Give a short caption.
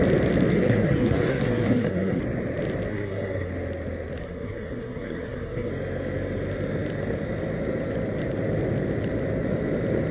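Heavy wind rush on the microphone of a camera mounted on a vehicle travelling a road at speed.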